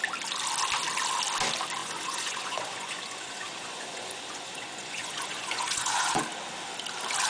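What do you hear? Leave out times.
Kitchen faucet running in a steady stream onto an African grey parrot and into a stainless steel sink.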